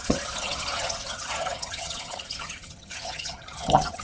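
Water poured from a glass jug into a stainless-steel pot of vegetables, a steady splashing pour that thins about three seconds in and picks up again. There is one brief louder thump near the end.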